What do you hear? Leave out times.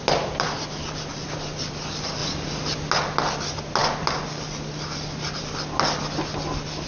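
Chalk writing on a blackboard, heard faintly: about seven short, sharp taps and clicks of the chalk against the board, several of them in quick pairs.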